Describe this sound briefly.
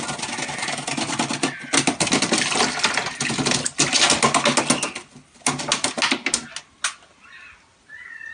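Black-capped lory bathing in a water bowl, fluttering its wings and splashing in a fast patter.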